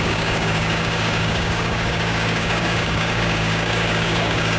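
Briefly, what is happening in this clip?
Engine of an open-cab 4x4 truck running steadily as it drives, heard from inside the cab: a constant low drone under a steady rush of wind and road noise.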